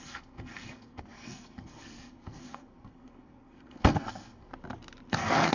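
Gloved hands handling a cardboard box: soft rubbing and scraping against the cardboard, a sharp knock about three and a half seconds in, then a louder scrape lasting about half a second near the end.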